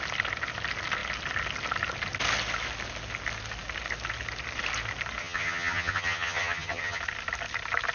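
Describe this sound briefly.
Hot oil sizzling and bubbling in a wok as shred-coated chicken wings deep-fry: a dense, steady crackle of tiny pops.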